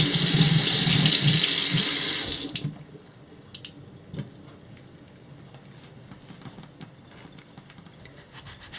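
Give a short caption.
Steel knife blade stroked back and forth on a wet whetstone.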